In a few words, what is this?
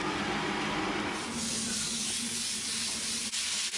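frying food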